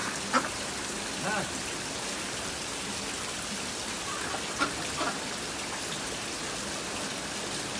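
Steady splashing of a jet of water falling into a shallow duck pond, an even hiss like rain. A few short pitched calls break through about half a second, a half and one and a half seconds in, and again around four and a half seconds in.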